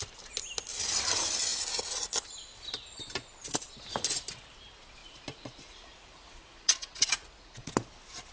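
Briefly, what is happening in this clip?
Small workbench handling sounds of a paper pattern and a sheet of stained glass being traced with a marker.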